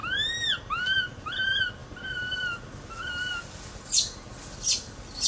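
Animal calls: five short whistled calls, the first ones arching up and down, in a steady series, followed by four sharp, very high chirps about half a second apart.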